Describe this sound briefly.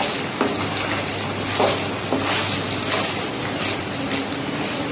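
Boiled mutton pieces sizzling as they fry in oil in a pan, being browned, with repeated strokes of a wooden spatula stirring them.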